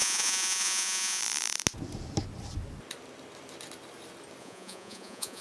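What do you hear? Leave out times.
MIG welder crackling as it welds steel strips into a sheet-metal fender.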